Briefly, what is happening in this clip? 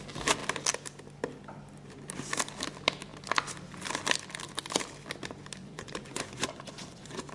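Clear sellotape crinkling and crackling as it is handled, folded and pinched around a firework fuse to waterproof it: many short, irregular crackles in clusters.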